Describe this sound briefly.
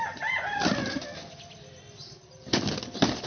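Roosters squaring off.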